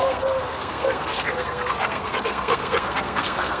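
A dog panting faintly, with a string of short, soft tones spread through the few seconds.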